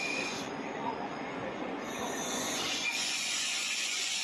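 Trenitalia regional train pulling into a station platform and braking, its wheels and brakes squealing. A brief high squeal comes near the start, and a hissing screech grows louder from about three seconds in as the cars slide past close by.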